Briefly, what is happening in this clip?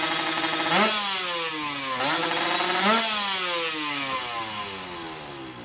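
Kawasaki Ninja drag bike's two-stroke single with an expansion-chamber exhaust, revved while standing.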